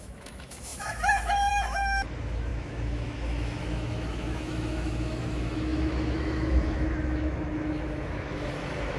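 A rooster crows once, about half a second in, a call lasting roughly a second. Then a steady low rumble with a faint steady hum takes over for the rest.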